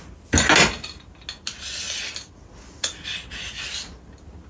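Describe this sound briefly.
Vegetable peeler scraping along a raw carrot, peeling off strips in about four separate strokes.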